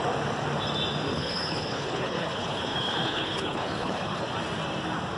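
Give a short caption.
Steady rushing noise of a flooded street, with faint voices in it.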